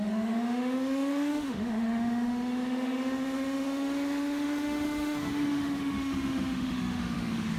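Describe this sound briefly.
Sport motorcycle engine held at high revs through a long wheelie.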